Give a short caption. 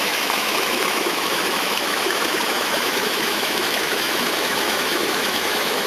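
Water splashing into a shallow stone basin and running over the stone spillways of a park fountain's cascades.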